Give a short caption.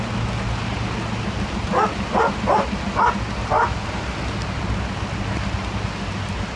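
A dog barking in three bouts.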